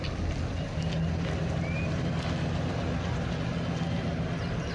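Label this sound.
van engine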